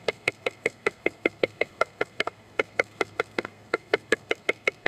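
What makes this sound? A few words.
stick tapping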